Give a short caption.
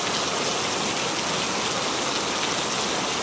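Steady downpour of rain, an even hiss with faint scattered drop ticks.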